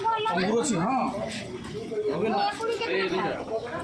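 Several people talking over one another in a market chatter.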